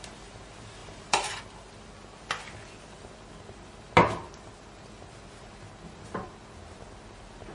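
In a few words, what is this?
spoon and bowl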